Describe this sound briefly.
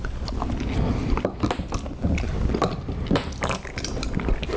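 Close-miked eating sounds: a plastic spoon scraping and clicking against the inside of a plastic cup, scooping out the last of a hot fudge sundae, with wet mouth sounds of eating the soft ice cream and fudge. Many short clicks and scrapes follow one another unevenly.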